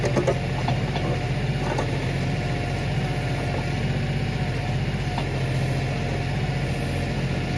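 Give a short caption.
Kioti DK4510 tractor's diesel engine running steadily, with a thin steady whine above its hum. Now and then there is a sharp knock or clank.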